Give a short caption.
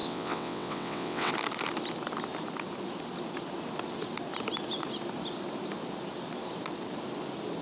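Guinea pigs feeding on a lawn.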